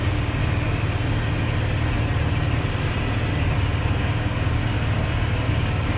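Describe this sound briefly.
Caterpillar 966G wheel loader's diesel engine running steadily as the loader drives along the road, heard from inside the cab.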